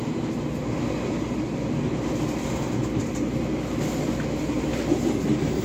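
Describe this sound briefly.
JR Kyushu 813 series electric train accelerating, heard from inside the passenger car. The inverter-driven traction motors whine, first holding and stepping in pitch.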